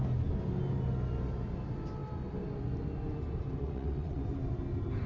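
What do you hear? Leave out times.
DAF DB250LF Lowlander double-decker bus engine heard from inside the passenger saloon, running under load with a steady rumbling note.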